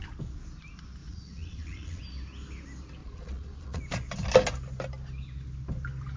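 Scattered knocks and clatter of gear being handled on a plastic kayak, with one sharp knock about halfway through, while small birds chirp in the first half.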